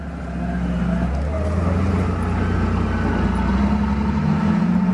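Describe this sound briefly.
Komatsu WA470 wheel loader's diesel engine working while it pushes snow.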